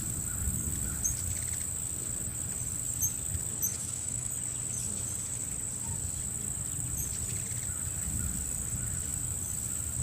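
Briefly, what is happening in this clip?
A steady, high-pitched trilling of insects that never lets up.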